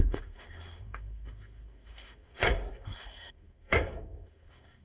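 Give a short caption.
Hammer blows on stone: about nine sharp strikes at uneven intervals, a few with a short ring, as stones are knocked into place in a stone path.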